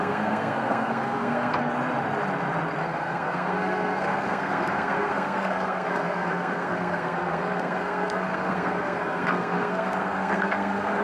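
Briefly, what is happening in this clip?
A youth ministock race car's engine, heard from inside the car, running hard at racing speed.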